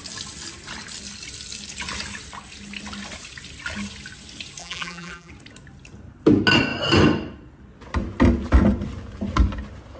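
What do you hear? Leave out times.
Water running from a tap, with frequent knocks and clatters on top.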